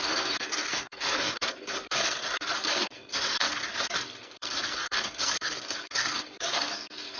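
Two stepper motors turning the knobs of an Etch-A-Sketch as it draws: a steady mechanical whirring with a high whine on top. The sound stops and restarts several times.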